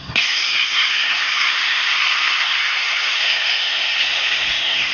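Compressed air hissing through the air-ride suspension valves of a Kenworth T600 semi truck as the air bags raise or lower the truck. The loud, steady hiss cuts in suddenly with a click about half a second in.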